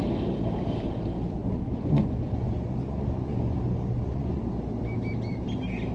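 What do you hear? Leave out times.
Gondola cable system running with a steady low rumble and hum.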